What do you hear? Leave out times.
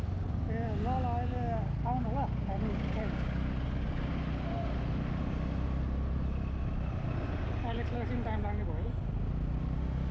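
Steady low rumble of street traffic and wind buffeting the microphone, with a man talking on a phone in short stretches over it.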